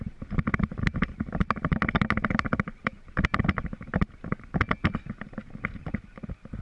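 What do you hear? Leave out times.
Close handling noise on the camera.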